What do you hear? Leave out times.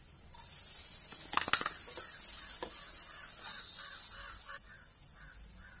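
A few light taps and clicks.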